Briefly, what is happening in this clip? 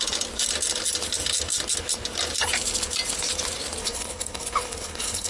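Socket ratchet clicking in quick runs as it backs off the axle retaining nuts, with short pauses between strokes.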